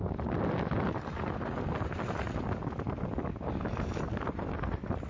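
Strong wind blowing across the microphone, a loud, steady rumbling noise with no pauses.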